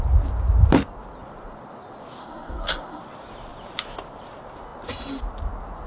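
A person shifting about inside a rooftop tent, with a sharp knock about half a second in. Then a few faint clicks, and a short zipper pull near the end as the tent's side window is opened.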